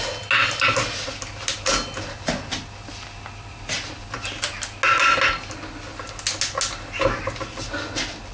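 Torque wrench's ratchet clicking in short runs and its socket clinking on the rear sprocket bolts as they are snugged down in turn, still below the wrench's 55 N·m setting so it has not yet clicked off.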